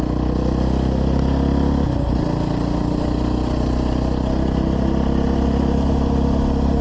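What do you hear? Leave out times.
Yamaha Raptor 700R ATV's single-cylinder four-stroke engine, fitted with a full CT Racing exhaust and FCI intake, running under way as it is ridden. Its pitch rises and falls with the throttle, breaking briefly several times.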